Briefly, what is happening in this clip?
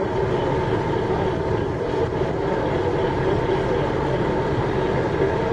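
Steady mechanical running of the machinery shunting the unfired steam locomotive E2 1180.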